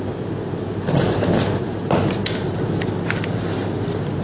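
Light handling of small blaster gearbox parts: a short rattle about a second in and a sharp click about two seconds in, followed by a few faint ticks.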